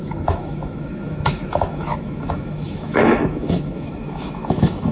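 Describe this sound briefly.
Screwdriver tip ticking and scraping in the contact holes of a TI-84 Plus calculator's battery compartment, nudging the battery contact wires back onto their metal plates to get the calculator to power on. Scattered light ticks.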